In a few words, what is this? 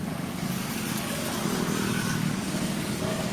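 traffic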